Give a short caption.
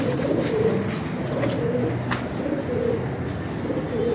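Domestic pigeons cooing, several birds overlapping in a low, continuous murmur, with a few faint clicks.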